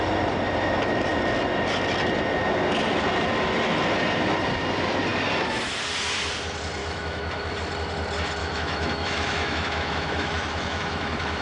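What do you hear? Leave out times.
A freight train running past on the track, a steady mixed rumble and rolling noise with a few steady high tones in it.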